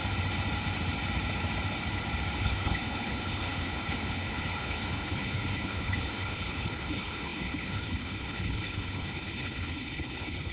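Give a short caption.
Hornby Dublo three-rail model steam locomotive running on a rolling road: its electric motor, gears and driving wheels spinning on ball-bearing rollers make a steady whirring whine.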